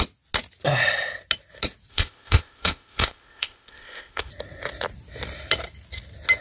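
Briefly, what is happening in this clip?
Steel hammer striking a lump of quartz-bearing rock over and over, chipping it apart to expose gold inside.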